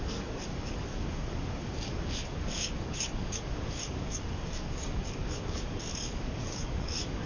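Double-edge safety razor, a Yuma closed-comb razor with a Derby blade, cutting stubble on the upper lip in short strokes. Faint, quick scraping, a few strokes a second.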